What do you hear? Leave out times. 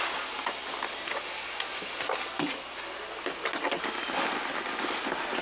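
Scattered clicks and knocks of tools and plastic interior trim being handled over a steady hiss.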